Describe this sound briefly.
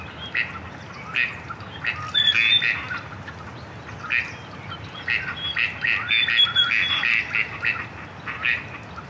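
Gadwalls calling: short nasal quacks and croaks, some single and some in quick runs of several calls.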